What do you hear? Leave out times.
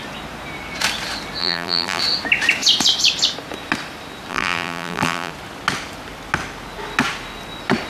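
Repeated sharp chopping blows, about two dozen in runs.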